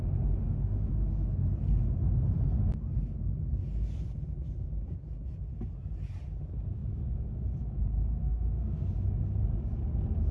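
Car engine and road noise heard from inside the cabin while driving: a steady low rumble that eases off slightly about halfway through, then builds again.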